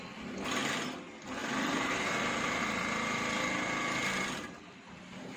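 Twin-thread bag closer sewing head stitching the top of a filled bag shut. A short burst about half a second in, then the machine runs steadily at speed for about three seconds and stops.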